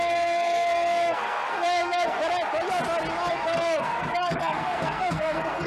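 A man's excited goal call: a long shout held on one steady pitch that breaks off about a second in, then rapid, excited commentary.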